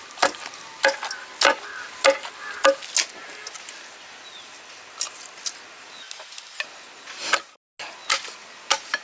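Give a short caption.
Wooden pestle pounding pieces of raw chicken in a stone mortar.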